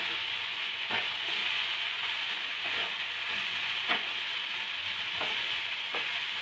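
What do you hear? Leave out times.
Minced soya frying in oil in a non-stick pan, sizzling steadily while a wooden spatula stirs it.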